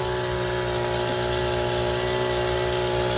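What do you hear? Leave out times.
Small petrol engine of a motorized backpack sprayer running steadily at constant speed, its level swelling slightly a few times.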